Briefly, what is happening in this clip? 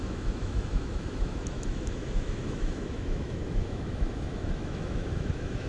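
Steady rush of wind buffeting the microphone over churning water.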